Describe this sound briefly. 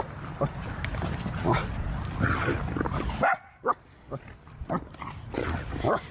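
A dog vocalising in play: a string of short barks and grunting growls in brief separate bursts.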